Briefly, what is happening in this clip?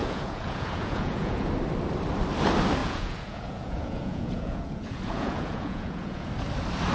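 Small waves breaking and washing up the beach, rising and falling in two swells.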